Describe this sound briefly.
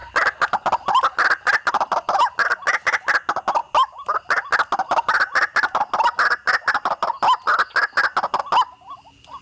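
White-breasted waterhens calling: long phrases of rapid, pulsed croaking that rise and fall.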